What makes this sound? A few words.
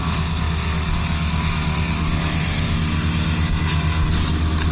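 chainsaw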